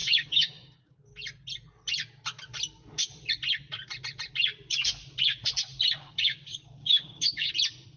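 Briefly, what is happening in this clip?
Budgerigars chattering and warbling.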